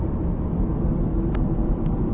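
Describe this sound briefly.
Steady road and engine noise inside a Honda car's cabin cruising at motorway speed.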